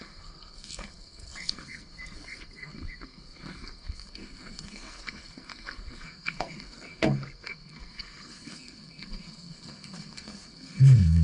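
Crickets chirping steadily, with a few small clicks and handling noises. Near the end comes one short, loud, low guttural sound.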